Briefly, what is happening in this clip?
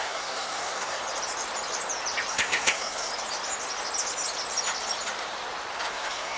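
Steady rain with small birds chirping now and then.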